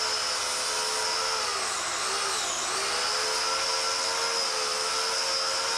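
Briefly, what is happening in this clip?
Corded electric power tool motor running at full speed with a steady high whine.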